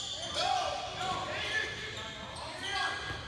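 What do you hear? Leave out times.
Basketball game sounds on a hardwood gym court: a ball bouncing, with many short sharp impacts, under the voices of players and spectators.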